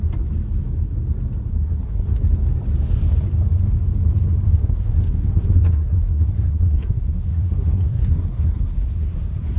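Steady low rumble of a car heard from inside the cabin while driving: engine and tyre road noise, with a few faint ticks.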